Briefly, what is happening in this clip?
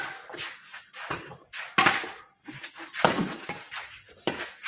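Badminton rackets hitting a shuttlecock back and forth in a rally.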